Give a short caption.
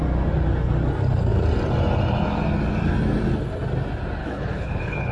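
Motorbike engine running during a ride along a street, with road and wind noise. The engine note shifts several times as the bike slows and picks up speed.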